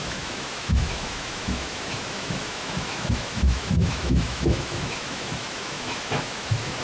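A few faint, irregular low thumps over a quiet room background, bunched together around the middle and again near the end.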